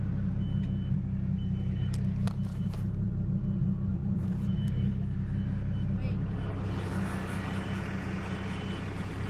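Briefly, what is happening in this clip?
Tractor engine running steadily while it tows a disabled car on a chain, with a regular high beep repeating through most of it.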